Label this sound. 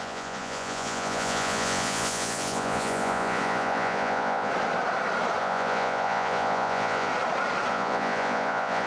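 steam locomotive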